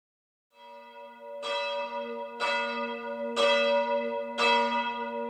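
Church bell tolling five times, about once a second, each strike ringing on into the next. The toll is fairly faint.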